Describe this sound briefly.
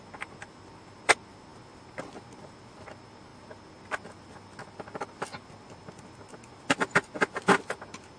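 Irregular small metallic clicks and taps of a screwdriver working small screws out of a metal enclosure, with knocks as the box is handled and turned on a wooden desk.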